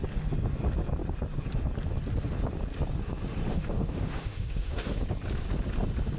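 Wind buffeting the microphone of a riding mountain biker, over the steady rumble and frequent rattling knocks of a Commencal trail bike's tyres and frame running fast down a rough dirt trail.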